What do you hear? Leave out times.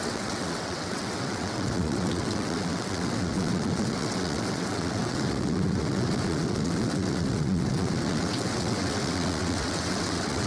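Steady heavy rain pouring down in a thunderstorm, with several low rumbles that swell and fade.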